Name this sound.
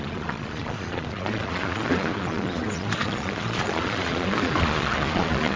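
ship engine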